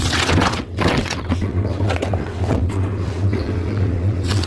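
Paper notebook pages being turned and handled, rustling in a few short bursts, over a steady low hum.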